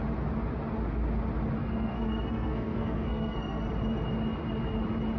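Kintetsu limited express train standing at the platform, its onboard equipment running with a steady hum and rumble. A thin high steady tone joins about one and a half seconds in.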